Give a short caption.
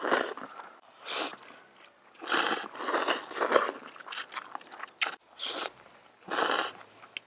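Cold noodles (naengmyeon in iced broth) being slurped and chewed with chopsticks.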